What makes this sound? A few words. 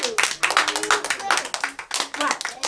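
applause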